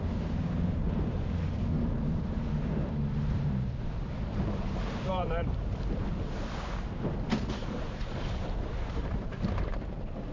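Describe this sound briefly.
Outboard motor running as a small open boat motors along through choppy water, with wind buffeting the microphone and water rushing past the hull.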